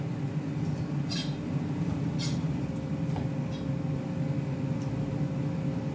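Kitchen knife cutting raw shrimp on a wooden cutting board, the blade knocking on the board now and then, every second or so. A steady low hum runs underneath.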